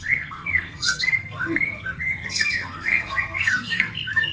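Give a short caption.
Several caged oriental magpie-robins (kacer) singing over one another, a dense, unbroken tangle of fast, varied whistles and chirps.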